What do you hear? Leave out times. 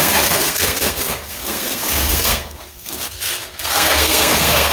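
Thin plastic sheeting crinkling and rustling loudly in bursts as it is peeled off a freshly cured fiberglass layup.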